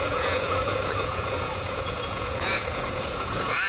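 Border Collie puppy giving a short, high-pitched yelp near the end, with a fainter yip or two earlier, over a steady faint hum.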